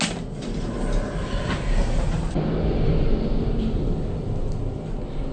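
Passenger lift travelling between floors: a low steady rumble that builds and then eases, with a sharp click just after the start and a thump near the end.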